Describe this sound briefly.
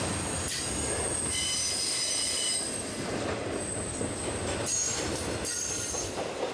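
Intermodal freight cars rolling past close by, with a steady rumble and clickety-clack of wheels over the rail joints.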